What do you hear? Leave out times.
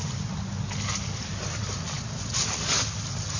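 Wind noise on the microphone: a steady low rumble under a constant high hiss.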